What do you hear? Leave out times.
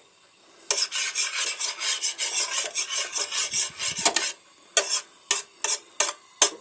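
Diced onion, peppers and tomato sizzling in a stainless steel frying pan as they brown, with a spoon moving through them now and then.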